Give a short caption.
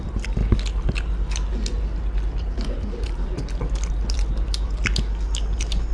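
Close-miked chewing and biting of two people eating chilli chicken momos in gravy with their fingers: many small, sharp mouth clicks scattered irregularly, over a steady low hum.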